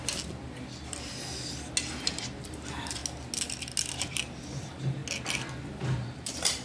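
Metal chopsticks and tableware clinking and tapping against bowls while eating: scattered light clicks, a few at a time, over a steady low hum.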